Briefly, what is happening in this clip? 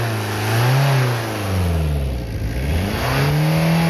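1.9-litre turbodiesel engine idling.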